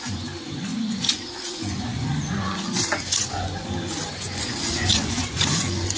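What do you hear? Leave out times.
Scissors snipping through tomato stems.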